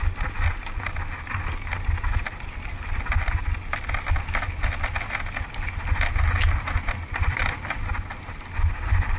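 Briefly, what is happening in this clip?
Wind buffeting a GoPro's microphone on a moving mountain bike, a low rumble, with the tyres crunching over a dirt and gravel track and the bike knocking and rattling over bumps.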